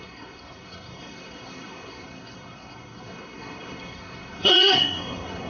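A single short, loud honk with a clear pitch about five seconds in. Under it is a faint, even ticking and a few faint falling chirps.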